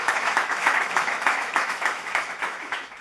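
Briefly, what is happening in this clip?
Audience applauding: many hands clapping together.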